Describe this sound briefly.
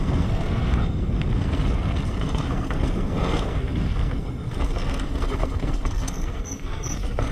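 Mountain bike (YT Industries Capra) running fast down a rough downhill trail: continuous wind on the microphone, tyre roar on dirt and steady rattling and knocking of the bike over roots and rocks.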